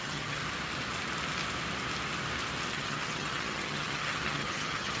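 Heavy rain from a sudden summer shower falling onto rocks, plants and a gravel yard: a steady, even hiss of rain at a constant level.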